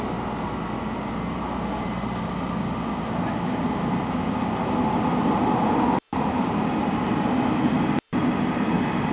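Running noise of a Nishitetsu electric train heard from inside the passenger car, a steady rumble of wheels on rails with motor hum, growing louder as the train pulls away from a station and picks up speed. The sound cuts out completely twice for a moment.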